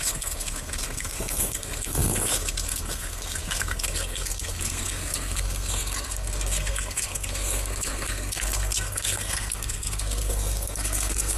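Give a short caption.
Two Kune Kune piglets eating from a food bowl: close-up chewing and slurping of wet food, a steady run of small wet clicks.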